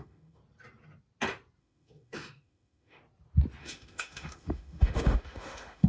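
Handling noise: a series of irregular knocks, bumps and rustles as a phone camera is picked up and moved about, growing busier in the second half.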